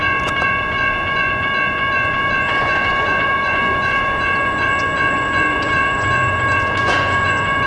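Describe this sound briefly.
Railroad crossing warning bells ringing continuously as the signals activate, several bells sounding together in a steady ring.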